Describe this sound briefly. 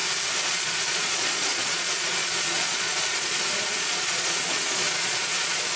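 Spark-gap Tesla coil, driven by a 10,000-volt transformer, running and throwing sparks. It makes a loud, steady, harsh hiss as the spark gap fires and the coil discharges.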